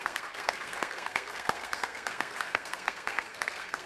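Audience applauding: a dense run of irregular hand claps.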